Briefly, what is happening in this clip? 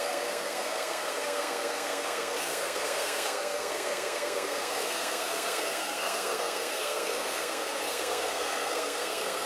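Handheld hair dryer running steadily, a continuous rush of air with a faint motor hum, blow-drying wet hair over a round brush.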